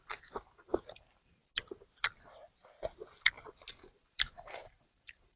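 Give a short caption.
A person chewing a mouthful of rice and chicken curry close to a clip-on microphone, with many sharp, irregular wet mouth smacks and clicks.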